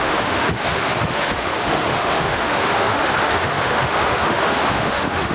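Wind buffeting the microphone over the rush and slap of choppy water past the hull of a Telstar 28 trimaran under sail. The noise is steady, with a few short, sharper spikes.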